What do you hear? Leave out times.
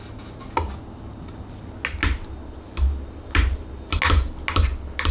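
Wire potato masher working boiled potatoes in a small nonstick saucepan: irregular clinks and scrapes of metal against the pot, with low knocks through the wooden cart top under many strokes.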